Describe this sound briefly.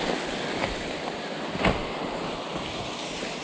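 Steady rushing of a nearby stream, with a few footsteps and snaps of twigs and dry leaves underfoot.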